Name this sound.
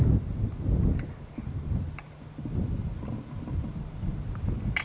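wind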